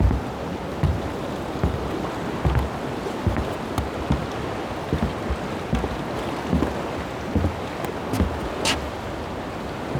Sound effects > Human sounds and actions
footsteps-wood-docker-sea
recorded with zoom h6
seaside, dock, wood, footsteps